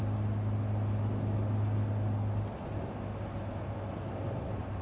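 In-cabin sound of a 2022 Toyota Tundra's twin-turbo V6 with an aFe Vulcan stainless cat-back exhaust, cruising at highway speed near 1900 rpm. It gives a steady low hum over road and wind noise, easing a little about two and a half seconds in.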